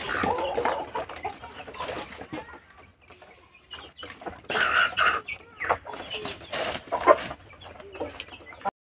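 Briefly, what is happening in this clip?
Wooden planks and scraps knocking and clattering as they are picked up off a pile, with chickens clucking.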